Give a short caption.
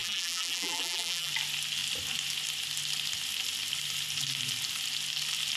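Garlic, curry leaves and dal sizzling steadily in hot oil in a pan.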